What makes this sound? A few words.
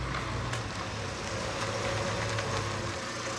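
door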